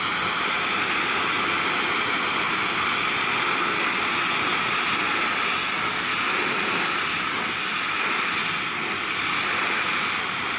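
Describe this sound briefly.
Gas torch flame burning with a steady rushing noise as it heats a seized steel tie rod in a vise, to expand it enough to break it free.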